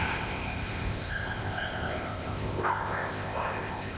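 Dogs barking and yipping in short calls, the loudest about three seconds in, over the chatter of a crowd.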